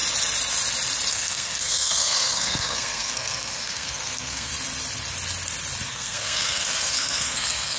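Mung and urad dal pakoda batter deep-frying in preheated oil in a pan, a steady sizzle as the spoonfuls of batter bubble in the hot oil.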